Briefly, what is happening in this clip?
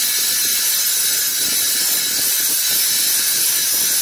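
Fossil giant clam shell ground on a coarse 150-grit grinding disc driven by an electric motor, rounding the pendant's rim.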